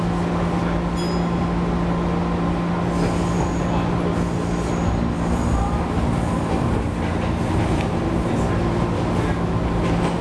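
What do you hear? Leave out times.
Interior running noise of a JR 205 series 1000-subseries electric commuter train: a steady hum from its DC traction motors over the rumble of wheels on rail.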